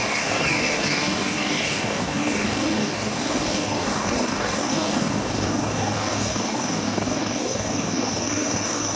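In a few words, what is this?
helicopter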